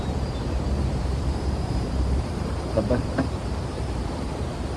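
Open-field ambience: a faint steady high insect chorus, with a low rumble that drops away a little over one and a half seconds in, and a brief snatch of voice about halfway.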